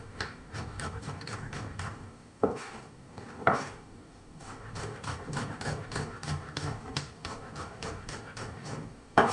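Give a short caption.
Chef's knife slicing garlic cloves on a wooden cutting board.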